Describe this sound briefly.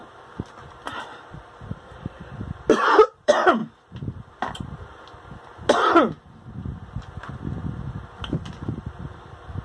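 Close mouth sounds of eating king crab: chewing and sucking meat from the shell, with small clicks of shell.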